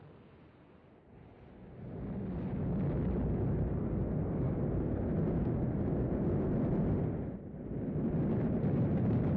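Rocket engine noise at liftoff: a low, dense rushing rumble that swells about one and a half seconds in and stays loud, dipping briefly about seven and a half seconds in.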